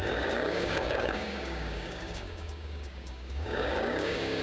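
Mercedes-AMG GT 63 S 4-Door's twin-turbo 4.0-litre V8 free-revved twice at standstill, exhaust valves open in Sport Plus mode. Each blip climbs sharply in pitch and falls back to idle, the first right at the start and the second about three and a half seconds in.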